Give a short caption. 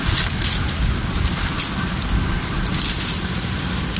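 Dry sticks and twigs crackling and scraping as they are pulled up and gathered by hand, with a steady low rumble underneath.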